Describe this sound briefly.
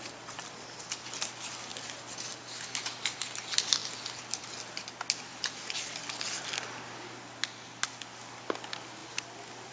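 Irregular light clicks and taps of footsteps and a handheld camera being carried and handled, over a steady low hum.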